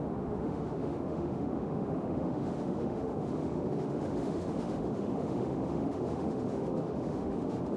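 Strong wind buffeting the microphone in a steady, low rumble, with a faint hiss of shallow surf washing over the sand from a few seconds in.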